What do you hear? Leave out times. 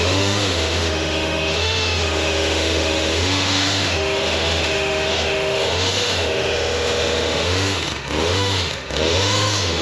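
Oleo-Mac BC 530 T two-stroke brushcutter running at high revs while cutting dry grass, its engine pitch sagging and recovering again and again as the cutting head meets the grass.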